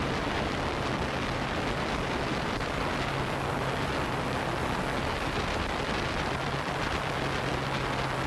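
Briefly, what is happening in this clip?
Multirotor drone's motors and propellers giving a steady, loud buzzing hum, mixed with wind rushing over the onboard camera's microphone.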